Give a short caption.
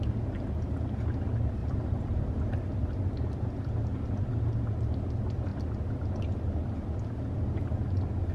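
Thick mutton curry bubbling as it simmers in a pan, a dense crackle of popping bubbles.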